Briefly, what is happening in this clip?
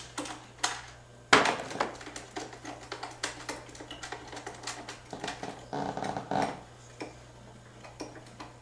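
Irregular clicks, knocks and light clattering in clusters: a screwdriver working the screws of an Xserve's front shipping guard, and the guard being handled and lifted off the server.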